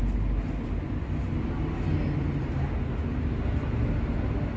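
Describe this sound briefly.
Steady low rumble of city street traffic, with faint voices of passers-by.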